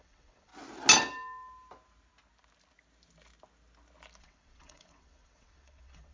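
Wooden spoon stirring milk and rice in a stainless steel pot. About a second in, one sharp knock against the pot leaves it ringing briefly, and softer scrapes and clicks of the spoon follow.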